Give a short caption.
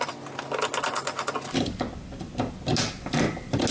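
Small screwdriver clicking and scraping against the plastic fan shroud of an AMD Wraith Spire cooler as the fan's screws are backed out: a run of irregular light clicks and ticks.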